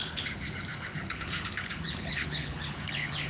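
Birds chirping: a thin high whistled note, then a run of short, quick high chirps in the middle and second half, over a steady low hum.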